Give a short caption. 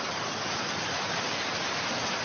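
Steady heavy rain, an even hiss with no separate impacts.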